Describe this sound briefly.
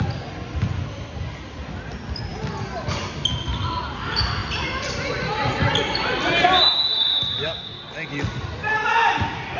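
A basketball is dribbled on a hardwood gym floor, with its thuds ringing in a large hall. Voices shout across the court, and a few short high squeaks come through.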